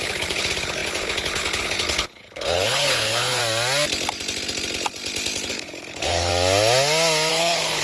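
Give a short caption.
Stihl MS462 two-stroke chainsaw with a ripping chain on a long bar cutting lengthwise along the grain of a white fir log at full throttle, its pitch wavering as the chain loads in the cut.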